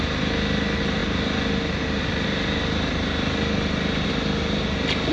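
A steady engine hum with a constant pitch, unbroken throughout.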